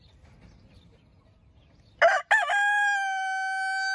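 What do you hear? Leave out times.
Roosters crowing.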